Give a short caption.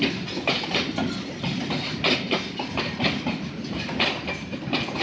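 Freight train of boxcars and grain hopper cars rolling past close by, steel wheels clacking over the rail joints in a steady repeating rhythm, with a continuous rumble underneath.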